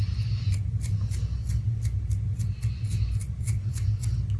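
Paintbrush working acrylic paint onto canvas: a run of short, soft ticks and scratches of the bristles, a few a second, over a steady low hum.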